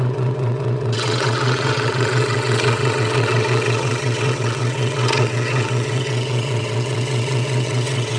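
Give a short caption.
Hegner Multicut 2S scroll saw running at a steady speed, its blade stroking up and down with a steady hum and a fast even pulse.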